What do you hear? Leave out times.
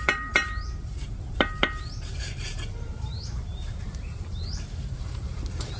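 Steel bricklaying trowel clinking against hollow clay bricks as they are set into a mortar bed.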